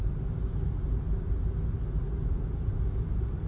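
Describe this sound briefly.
Steady low road rumble of a car driving on a wet road, heard from inside the cabin.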